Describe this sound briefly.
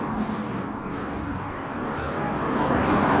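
Passing road traffic.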